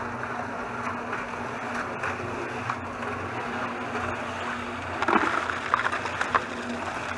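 Homemade cement mixer running: its electric motor hums steadily while the 55-gallon steel drum turns over a batch of wet concrete. A few louder knocks and clatters come about five to six seconds in.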